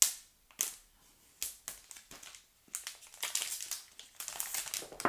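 Clear plastic shrink-wrap being torn open by its pull tab and peeled off a smartphone box, crinkling in irregular crackles, with one louder crackle near the end.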